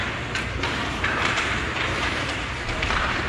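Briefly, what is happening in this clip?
Ice hockey rink ambience during a game: a steady scraping hiss of skates on the ice echoing in the arena, with a few faint clicks of sticks and puck.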